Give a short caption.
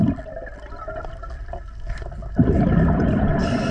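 A scuba diver breathing underwater through an Atomic regulator: each exhalation sends a rush of bubbles out of the exhaust, with the hiss of air on each inhalation. There are several breaths.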